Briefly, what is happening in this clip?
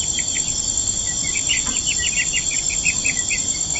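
Steady high-pitched chorus of crickets.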